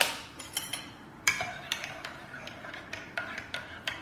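Metal teaspoon stirring tea in a ceramic mug, clinking against its sides at an uneven pace, with a sharp clink near the start and another about one and a half seconds in.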